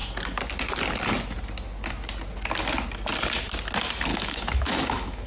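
Irregular clicks and light clatter of small plastic toy kitchen pieces being handled and rummaged through.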